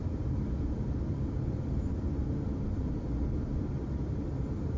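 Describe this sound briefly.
Passenger train running along the track, heard from inside the carriage.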